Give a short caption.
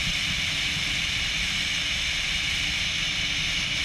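Steady wind rushing and buffeting over a helmet-mounted camera's microphone during descent under a parachute canopy.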